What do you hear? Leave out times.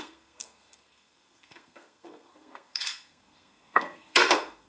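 Fine-toothed backsaw cutting through a small clamped wooden piece, in runs of quick rasping strokes with short pauses.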